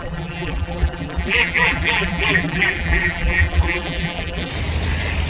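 A duck quacking in a quick series of about nine quacks, roughly three a second, lasting about two and a half seconds.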